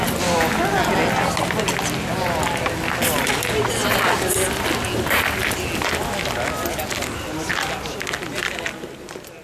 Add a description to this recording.
Giardini at Biennale Venezia, recorded with Zoom H6